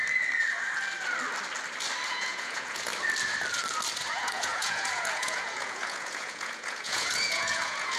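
Kendo kiai from two female high-school fencers: long, high-pitched shouts whose pitch arcs up and down, coming at the start, again in the middle and near the end. Sharp clacks of bamboo shinai are heard among them.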